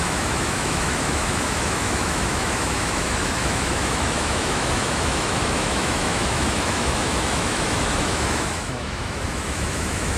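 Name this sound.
waterfall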